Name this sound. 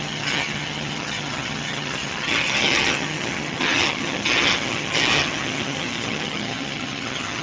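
tractor engine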